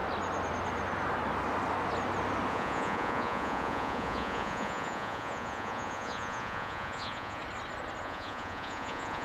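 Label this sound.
diesel locomotive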